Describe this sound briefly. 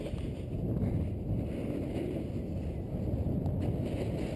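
Wind buffeting an action camera's microphone as the wearer slides down a snowy slope, with a low rushing and scraping of snow underfoot.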